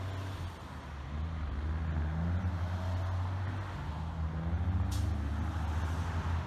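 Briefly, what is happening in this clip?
Heavy diesel trucks pulling away and accelerating, the engine note climbing and dropping back in steps as they shift up through the gears.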